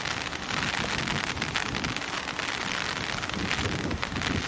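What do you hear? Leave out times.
Heavy rain of large drops falling on open water: a dense, steady hiss with the patter of single drops through it.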